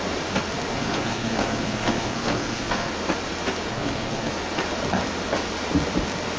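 A run of light, irregular clicks, about two a second, over a steady hiss, with a couple of duller knocks near the end.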